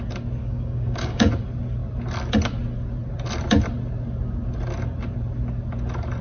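A thread tap being turned by hand into a plastic screw boss with a small ratcheting handle, giving a series of sharp clicks about once a second as the tap cuts new threads.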